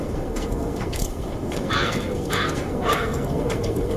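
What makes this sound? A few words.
silence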